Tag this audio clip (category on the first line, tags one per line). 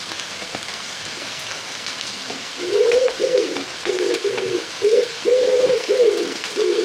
Soundscapes > Nature
bird
birds
field-recording
nature
pigeon
rain
weather
wood-pigeon
woodpigeon
Zoom-F3